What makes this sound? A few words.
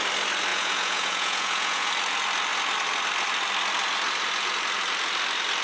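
truck engine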